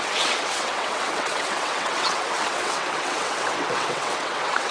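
Steady rush of a small stream's flowing water, with a few faint short ticks on top.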